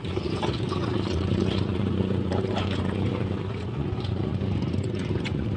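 Motorcycle engine running steadily on the move, heard from the bike itself.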